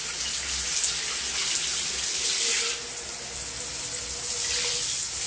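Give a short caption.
Shower spray running steadily, water pouring and splashing onto potted plants in a tiled tub.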